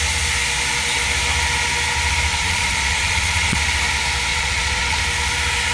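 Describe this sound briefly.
A 2021 Ford E-350 ambulance with a 7.3-litre gasoline V8 drives up and passes close.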